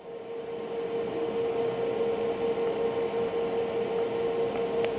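TIG welding arc burning steadily as a bead is run with stainless filler rod: an even hiss with a steady hum, building up over the first second. The heat has just been turned down from running a little too hot, and the arc now runs a little better.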